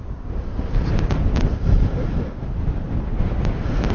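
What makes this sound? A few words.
golf club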